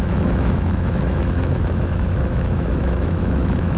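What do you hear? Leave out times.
Light aircraft in flight, heard from a camera mounted outside under the wing: the engine and propeller drone steadily at a constant pitch, mixed with the rush of airflow over the microphone.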